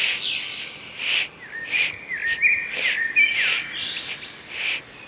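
Short scratchy swishes of a broom sweeping a packed-earth yard, one stroke every half second to a second. Birds chirp throughout, with a brief trill at the start and a run of stepped whistled notes in the middle.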